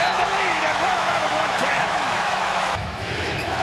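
NBA broadcast audio: an arena crowd cheering a go-ahead basket, with voices rising and falling through it. About three seconds in it cuts to a basketball being dribbled on a hardwood court.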